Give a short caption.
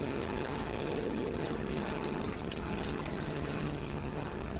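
Class 139 Parry People Mover railcar running slowly past on the branch track: a steady rumble with scattered clicks from the wheels on the rails.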